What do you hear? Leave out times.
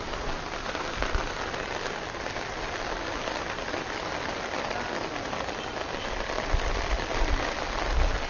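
Steady rain falling on floodwater, an even hiss of rain on water with a few low bumps.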